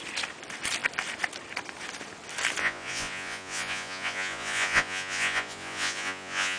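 Gloved hands handling the spark plug cap and ignition lead on a small engine: steady rustling and scraping, with a few sharp clicks, the loudest about four and a half seconds in.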